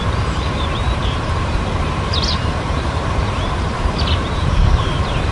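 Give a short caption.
Small birds calling and chirping repeatedly over a faint, steady outdoor background.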